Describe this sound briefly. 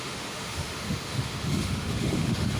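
Aichi SH15B aerial-lift truck running steadily with its engine and hydraulics working as the boom slews round under test.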